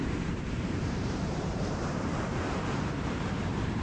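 Rough surf breaking on a beach, with wind buffeting the microphone: a steady, loud, unbroken rush, heaviest in the low end.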